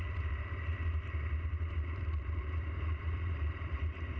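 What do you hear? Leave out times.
Yamaha motorcycle being ridden at a steady cruising speed, its running note heard with a heavy, steady low rumble.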